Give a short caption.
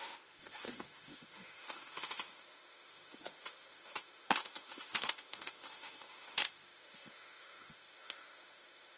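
Plastic DVD cases being handled and shuffled through: irregular clacks and knocks as the cases bump together, with rustling in between.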